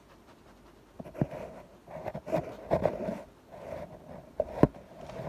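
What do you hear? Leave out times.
Scratchy rustling and scraping right at the phone's microphone, broken by a few sharp clicks, as a dog's muzzle and a hand brush against it.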